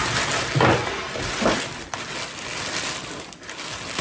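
Thin plastic takeout bag crinkling and rustling as gloved hands pull it open over a tray of boiled seafood, with two louder crackles about one and two seconds in.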